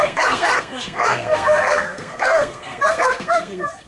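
German Shepherd barking excitedly in a quick series of short barks and yelps, two to three a second, at a treat held above it.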